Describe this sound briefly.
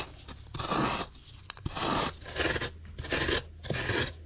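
Fresh coconut meat being grated by scraping a coconut half over the serrated metal blade of a stool-mounted coconut grater.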